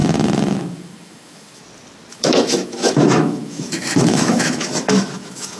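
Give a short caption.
Bursts of rustling and scraping with a few sharp knocks: handling noise around a reptile enclosure with wood-chip substrate as a tegu is put back inside.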